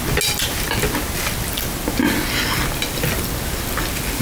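Metal spoon and fork clinking faintly against a glass soup bowl and plate, a few scattered clicks, the sharpest about half a second in.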